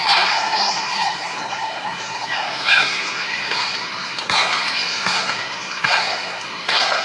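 Outdoor woodland ambience: birds giving short high chirps and whistles, including a few quick rising calls near the end, over irregular short rustling noises.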